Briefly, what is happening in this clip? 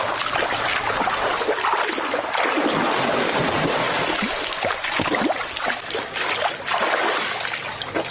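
Running water trickling and splashing, a steady rush with many brief splashes.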